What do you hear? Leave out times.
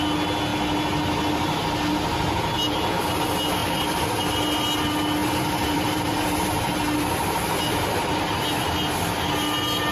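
Four-axis CNC wood lathe running and cutting wood: the turning cutters and the engraving spindle working the spinning wooden blanks give a steady machine drone with cutting noise.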